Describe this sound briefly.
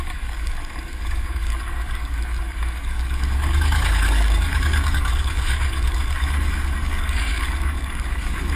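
Truck driving along a dirt and gravel trail, heard from a camera mounted outside on its door.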